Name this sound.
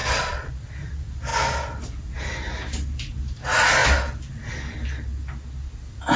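breathing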